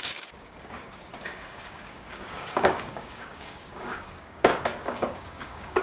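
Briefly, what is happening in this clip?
Hand tools clicking and scattered metal knocks and rattles as Torx screws are undone and a metal bar is taken off the front of a car.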